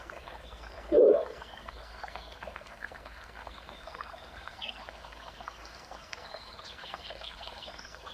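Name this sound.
moose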